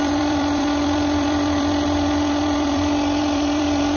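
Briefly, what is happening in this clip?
Electric fuel transfer pump running steadily with a constant whine, pumping a blend of waste motor oil and transmission fluid into a car's fuel tank.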